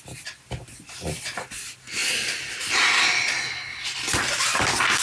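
Pages of a hardcover picture book being turned and handled: a soft paper rustle swelling about two and a half seconds in, with a few light knocks of the book near the end.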